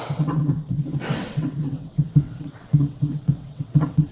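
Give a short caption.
Pen writing on paper and sheets of paper being handled on a table, with scattered small clicks and rustles over a low steady hum.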